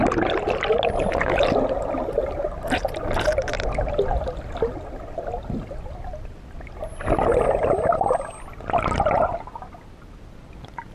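Seawater rushing, sloshing and gurgling around a camera as it plunges under the surface and comes back up. There is a loud rush right at the start that fades over a couple of seconds, and two more bursts of sloshing about seven and a half and nine seconds in.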